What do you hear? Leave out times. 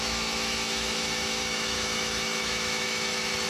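Handheld USB-rechargeable electric tyre pump running steadily with an even electric hum, inflating an electric unicycle's tyre from about 24 PSI up toward its preset 45 PSI.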